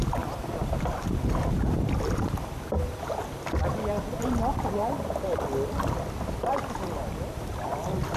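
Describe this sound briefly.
Kayak paddle strokes in calm water: uneven splashing and dripping as the blades dip and lift.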